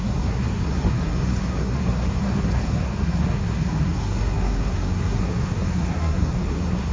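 Boeing 717-200 on its landing roll, heard from inside the cabin: a steady low rumble of the wheels on the runway together with the rear-mounted Rolls-Royce BR715 engines.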